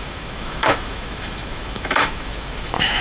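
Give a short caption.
Plastic snap-on hard case being worked off one iPhone 5 and pressed onto another: about six sharp plastic clicks and snaps, spread out, with short stretches of plastic rubbing and scraping between them.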